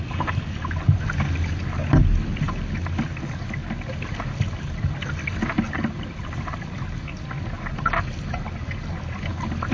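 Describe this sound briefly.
Kayak being paddled: paddle strokes and water moving along the hull over a steady low rumble.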